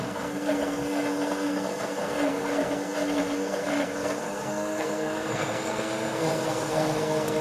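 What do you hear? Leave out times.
Optimum high-speed blender motor running on a thick walnut and almond-milk mix, turned up from the low setting toward high.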